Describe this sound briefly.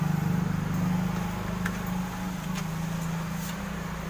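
An engine running steadily with a low hum, its level swelling and easing.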